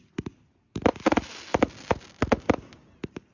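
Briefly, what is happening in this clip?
Aerial fireworks going off in rapid volleys of sharp bangs as shells launch and burst, with short pauses between the volleys.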